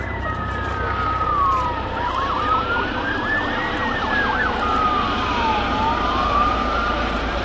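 Emergency-vehicle siren wailing, sliding slowly up and down about every three and a half seconds, with a second steady siren tone held for a couple of seconds twice. Underneath runs a steady low drone from helicopters flying overhead.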